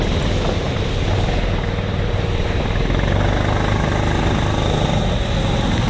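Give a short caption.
Racing kart engine heard close up from an onboard camera, running continuously at racing speed, its pitch rising and falling again and again as the kart accelerates out of and lifts into corners.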